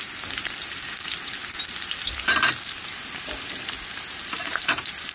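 Sliced garlic sizzling in hot rendered pork belly fat in a wok: a steady frying hiss with scattered small pops, and a brief louder crackle about two and a half seconds in.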